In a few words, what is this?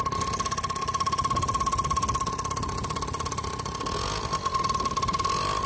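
scooter engine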